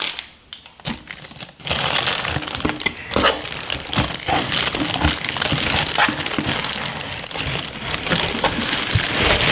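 Clear plastic wrapping crinkling continuously as the wrapped glass parts of a vacuum siphon coffee maker are gripped and pulled out of a cardboard box. It starts about one and a half seconds in, with many small crackles.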